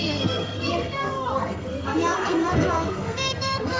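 Children's high-pitched voices talking and calling out, with other voices around them.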